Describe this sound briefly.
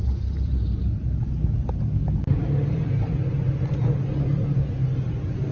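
Low, steady rumble of an engine running.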